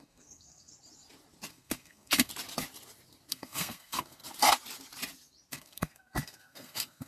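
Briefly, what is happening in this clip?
Hoe blade chopping and scraping into dry soil, with clods breaking and crumbling as hands sift the dirt, in a run of short sharp strikes.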